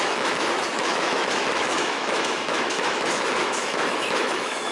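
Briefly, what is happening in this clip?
Aerial fireworks bursting in quick succession: a steady, dense crackle of many overlapping reports, with no single bang standing out.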